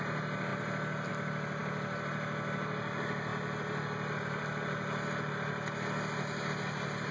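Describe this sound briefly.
Kubota B1700 compact tractor's three-cylinder diesel engine running steadily under load as its front blade pushes snow.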